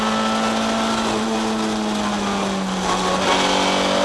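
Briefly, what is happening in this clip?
Škoda Felicia Kit Car 1600 rally car's four-cylinder engine heard from inside the cabin, running hard at high revs under full throttle. The pitch dips briefly at gear changes.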